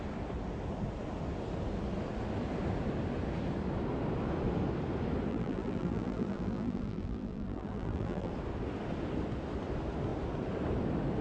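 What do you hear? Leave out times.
Lake Superior surf breaking and washing over a rocky cobble shore, a steady rushing that swells and eases, with wind buffeting the microphone.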